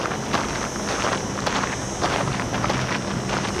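Footsteps crunching on a sandy, gritty hillside path, irregular steps about two to three a second, with a faint steady high insect buzz behind them.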